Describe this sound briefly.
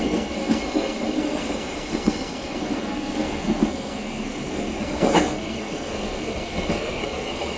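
Passenger train running along the line: a steady rumble of wheels on rail, with a few sharp knocks as the wheels cross rail joints.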